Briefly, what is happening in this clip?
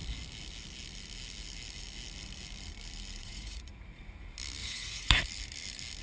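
Fishing reel's drag clicking steadily under the pull of a hooked king salmon on a bent rod.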